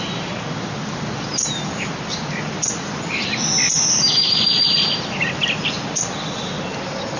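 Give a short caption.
Bird calls.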